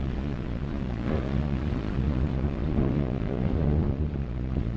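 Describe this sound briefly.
A ferry's engine runs with a steady low hum, over a continuous wash of churning water and wind on the microphone.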